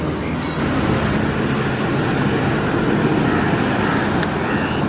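A bus engine running as it drives along the road, with steady road and traffic noise.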